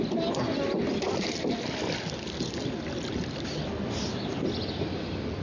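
A magnet-fishing magnet thrown from a boat into a river and hauled back on its rope through the water. A few brief splashy knocks come in the first couple of seconds, followed by a steady watery hiss.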